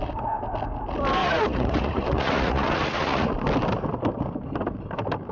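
A car crash heard from inside the cabin. A loud, noisy crash begins about a second in and lasts about two seconds, then scattered sharp knocks and clicks follow as the windshield is left shattered.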